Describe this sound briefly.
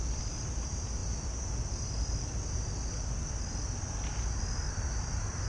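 Steady high-pitched chorus of crickets chirping, with a faint low rumble underneath.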